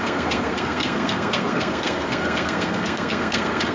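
Horizon treadmill running with a steady motor hum and faint whine, and a dog's paws striking the moving belt in quick, slightly uneven footfalls, several a second. The belt is set to 3.0, a pace the dog is struggling to keep up with.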